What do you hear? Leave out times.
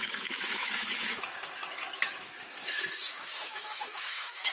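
Hands swishing and rinsing red amaranth leaves in a steel bowl of water, with clinks of steel utensils.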